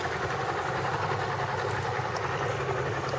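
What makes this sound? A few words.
boat motor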